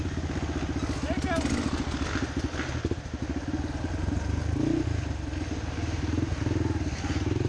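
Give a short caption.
Yamaha TT-R230 dirt bike's single-cylinder four-stroke engine running under a riding load on a wooded trail, its revs rising and falling with the throttle. A few sharp clicks and clatters come through over it.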